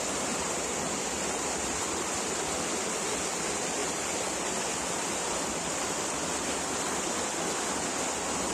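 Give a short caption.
Waterfall water rushing over rocks in a steady, loud, unbroken rush.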